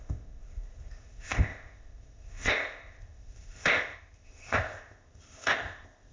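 Kitchen knife chopping peeled apples into large dice on a wooden cutting board: about six sharp knocks of the blade on the board, roughly one a second.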